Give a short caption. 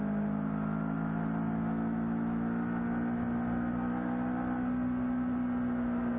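Kawasaki ER-6n's parallel-twin engine running under way at a steady cruise, heard from the rider's seat.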